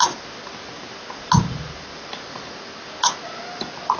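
Five faint, separate computer keyboard key clicks, spread unevenly over a few seconds, during code editing.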